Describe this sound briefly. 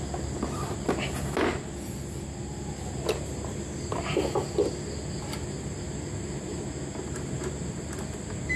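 Scattered knocks and clatters of a plastic induction cooktop being handled, turned over and set down.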